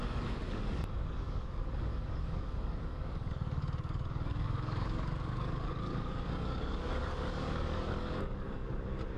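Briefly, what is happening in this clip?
Yamaha R15 V3's single-cylinder engine running on the move, its pitch rising and falling again and again with the throttle and gear changes.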